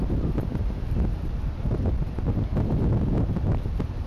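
Wind buffeting the microphone: a loud, low, uneven rumble that rises and dips.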